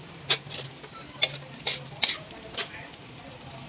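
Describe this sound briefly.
Metal spatula and spoon scraping and clinking against a metal wok as fried rice is stirred and tossed, with many sharp clicks over a low steady hum.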